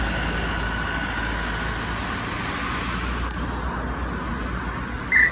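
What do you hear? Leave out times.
Ice cream van driving past close by.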